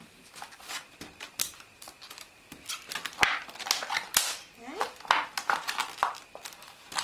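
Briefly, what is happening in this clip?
Rigid clear plastic blister pack being pried open and handled: irregular crackling clicks and snaps.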